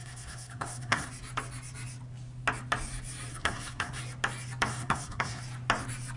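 Writing on a lecture board: a quick run of short strokes and taps, about two a second, as an equation is written out.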